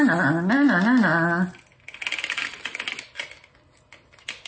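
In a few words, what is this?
voice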